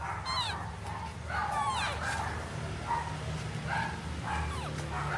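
Short high-pitched animal yelps repeated about every half second to second, several sliding down in pitch, over a low steady hum.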